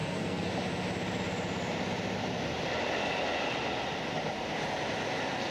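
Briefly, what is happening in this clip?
Inside a KiHa 40 diesel railcar running along the line: its N-DMF13HZI diesel engine drones steadily over the wheel and rail noise.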